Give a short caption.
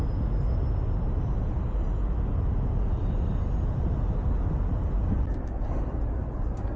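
Steady city street noise dominated by a low rumble of road traffic.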